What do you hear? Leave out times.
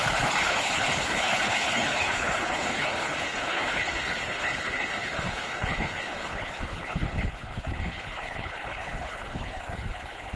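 Newag Griffin electric locomotive pulling away with a long rake of passenger coaches, the coaches' wheels running past on the rails as the train gathers speed.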